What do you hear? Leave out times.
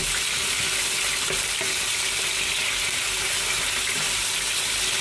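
Cut raw chicken sizzling and frying in hot oil in a frying pan: a steady hiss as the water in the meat cooks off. A few knocks against the pan.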